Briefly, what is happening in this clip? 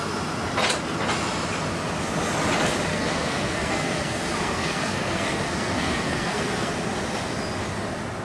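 Two passenger trains passing each other: MARC bilevel coaches rolling past close by on the near track while an Amtrak train hauled by an AEM-7 electric locomotive runs by on the far track. There is continuous rail and wheel noise.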